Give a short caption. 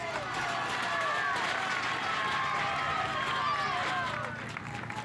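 Outdoor sound of a road cycling race.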